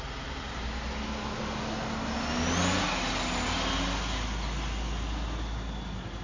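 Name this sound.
dump truck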